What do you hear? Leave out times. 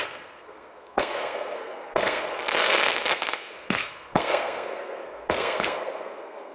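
Seismic Blast firework cake firing shot after shot.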